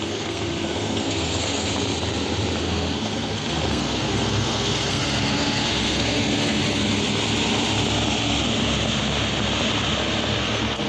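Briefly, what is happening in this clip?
Heavy rain pouring onto a wet street.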